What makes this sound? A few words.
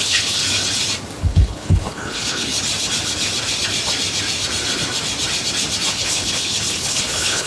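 ink dauber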